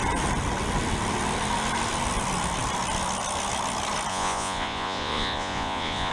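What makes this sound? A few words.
wind noise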